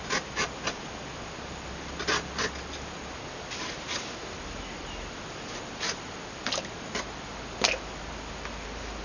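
Young jackfruit being peeled and sliced against a fixed upright blade: short, sharp cutting clicks at irregular intervals, about a dozen in all, over a faint steady high hiss.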